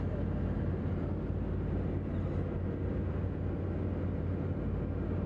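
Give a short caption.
Steady highway traffic noise: a continuous rumble of vehicles with a constant low hum.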